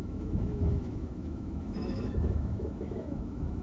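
Low, steady running rumble of a Croydon Tramlink tram, a Stadler Variobahn, heard from inside the car as it moves along the street, with a brief faint high whine about two seconds in.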